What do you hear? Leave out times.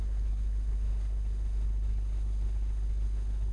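Steady low electrical hum with evenly spaced overtones.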